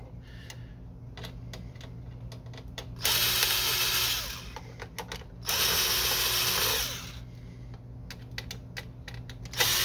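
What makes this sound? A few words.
cordless drill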